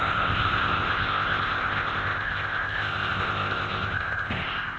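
Engine of a tube-framed dirt-track racing car running hard, heard loud and close from onboard, with a steady drone that eases slightly near the end.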